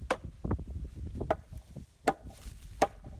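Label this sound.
hammer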